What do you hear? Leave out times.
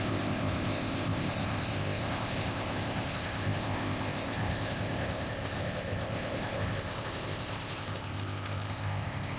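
Sonalika DI-50 RX tractor's diesel engine running steadily while it pulls a rotary tiller through wet paddy mud.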